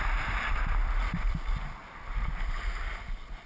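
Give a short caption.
Skis hissing and scraping over packed groomed snow at speed, with occasional low thumps.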